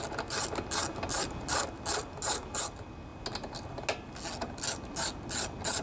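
Socket ratchet wrench clicking in short back-strokes as it backs off the 10 mm nuts on the air filter housing. The clicks come about three half a second in two runs, with a pause of about a second partway through.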